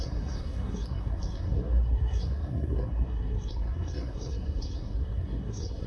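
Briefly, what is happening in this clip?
Steady low outdoor background rumble.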